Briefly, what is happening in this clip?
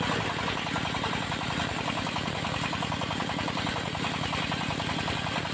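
Diesel engine driving a large circular sawmill blade, running steadily.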